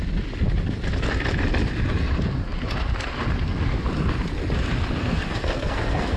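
Wind buffeting the microphone of a helmet or bar camera on a Marin Alpine Trail Carbon 2 mountain bike descending a dirt trail, with tyres rolling over dirt and scattered clicks and rattles from the bike over bumps.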